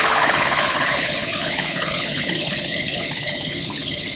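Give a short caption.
A motor-driven machine running steadily with a dense rushing of water over it.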